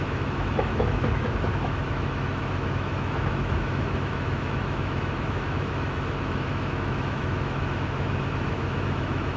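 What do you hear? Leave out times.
Steady machine drone: a low hum with several even tones held at one level.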